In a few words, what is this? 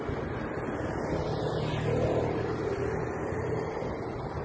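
wind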